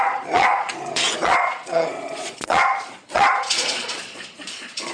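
A dog barking repeatedly: about five sharp barks in the first three and a half seconds, then quieter.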